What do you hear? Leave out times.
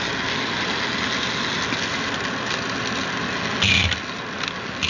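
Vacuum cleaner running steadily while sucking up crunchy debris.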